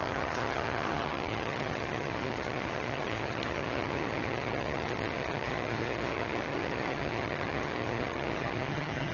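Steady hiss of a windy rainstorm as a squall line passes, with low gusts beginning to buffet the microphone near the end.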